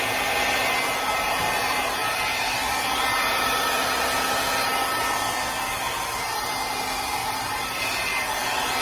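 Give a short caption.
Handheld blow dryer running continuously, blowing air over wet acrylic paint to push it across the canvas. It holds a steady low hum under the rush of air, and its level swells and dips slightly as it is moved about.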